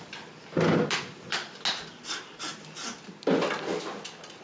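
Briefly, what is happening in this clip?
A scarlet macaw clambering from a chair back onto a wooden table, making a string of knocks and taps on wood.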